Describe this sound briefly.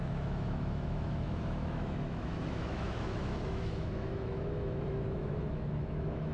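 Side-by-side UTV engine running under way on a dirt trail.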